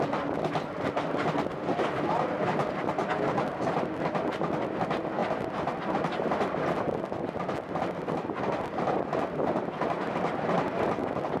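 A small steam train running, heard from an open passenger carriage: steady rolling noise with a busy, irregular clatter of wheels and carriages on the track.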